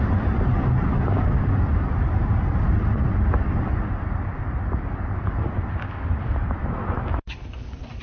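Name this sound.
ambient noise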